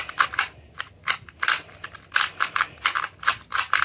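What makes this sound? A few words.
puzzle cube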